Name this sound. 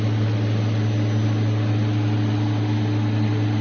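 machine hum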